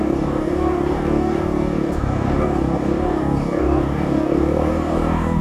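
A 450cc single-cylinder four-stroke dirt bike engine running under way at a fairly steady speed, its note wavering slightly up and down.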